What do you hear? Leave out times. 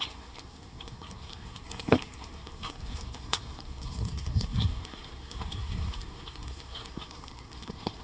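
Ferrets chewing and gnawing raw bone-in chicken wings and legs, crunching on the bones with many scattered sharp cracks.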